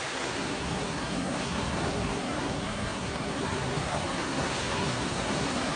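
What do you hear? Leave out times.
Ocean surf: waves breaking and washing up the beach as a steady rush that swells and eases.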